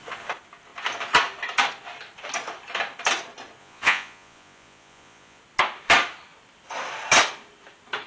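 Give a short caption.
Kitchen clatter.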